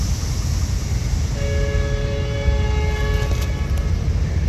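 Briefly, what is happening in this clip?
A CBH grain train's diesel locomotives rumble low and steadily as the train moves slowly.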